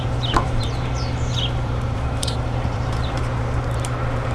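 Small birds chirping in short falling notes, mostly in the first two seconds, over a steady low hum, with a couple of faint clicks in the middle.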